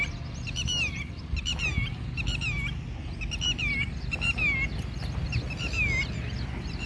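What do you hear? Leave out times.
Red-wattled lapwing calling over and over in alarm.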